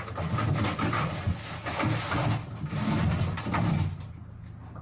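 Groceries being put away in an open refrigerator: irregular knocks and light clatter of packages and containers against the shelves, with rustling, stopping about four seconds in.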